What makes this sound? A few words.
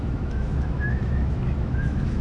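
background noise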